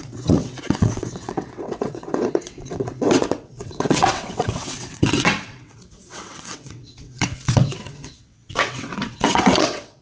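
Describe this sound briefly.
Small cardboard trading-card box being slit open with a blade and pulled apart by hand: a string of short, irregular tearing and scraping noises.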